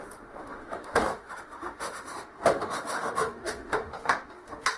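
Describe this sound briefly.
Plastic pry tool scraping along the seam of a plastic LCD TV case, with several sharp clicks as the case's snap clips pop loose.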